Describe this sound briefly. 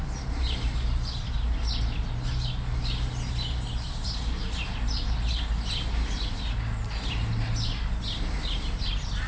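Small birds chirping in many short, high notes, over a low steady rumble.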